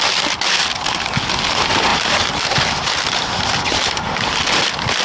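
Tissue paper and a plastic drawstring boot bag rustling and crinkling as hands pull them out of a cardboard shoebox: a loud, crackly rustle made of many sharp crinkles.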